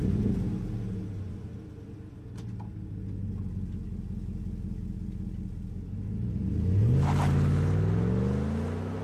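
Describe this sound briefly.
Chevy/GMC 6.2L V8 running through an MPI Turbo Series stainless cat-back exhaust.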